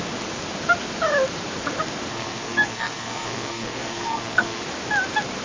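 Jack Russell terrier puppy squealing while tugging on a toy: a louder cry right at the start, then many short, high squeaks that rise or fall in pitch.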